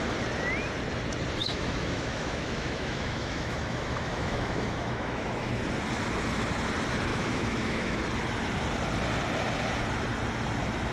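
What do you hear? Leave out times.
Small Lake Michigan waves washing and breaking on a sandy shore: a steady rushing that swells and eases.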